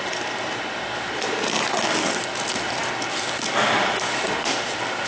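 A taped cardboard box being opened by hand: packing tape tearing and cardboard flaps rustling and being pulled back, with several sharp clicks and snaps among the rustling. A steady hum runs underneath.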